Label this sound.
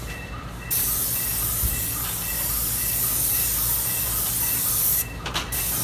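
paint sprayer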